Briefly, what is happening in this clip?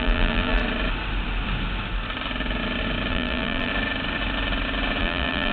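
2000 Yamaha YZ125's two-stroke single-cylinder engine running at light throttle while cruising, with a constant low rumble underneath.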